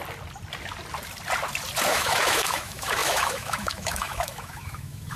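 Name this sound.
water splashing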